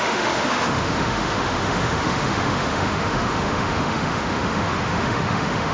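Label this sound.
stream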